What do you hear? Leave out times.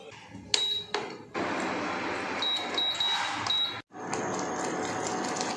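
Induction cooktop's control panel beeping as its touch buttons are pressed.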